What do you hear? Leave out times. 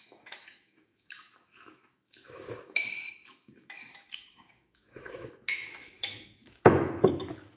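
Metal spoon clinking and scraping against a ceramic soup bowl and plate at irregular intervals.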